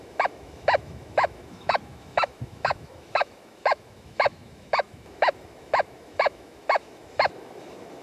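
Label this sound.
metal detector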